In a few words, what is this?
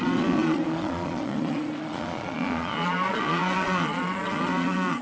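cattle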